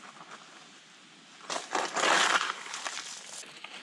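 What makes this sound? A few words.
shovel digging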